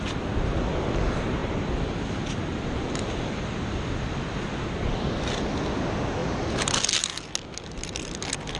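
Steady wind rushing over the microphone, then about seven seconds in a quick run of metallic clinks and scrapes lasting a couple of seconds, as via ferrata carabiners are handled and slid along the steel safety cable.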